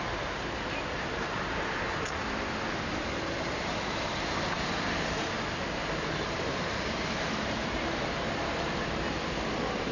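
Steady street noise from road traffic, with indistinct voices of people mixed in.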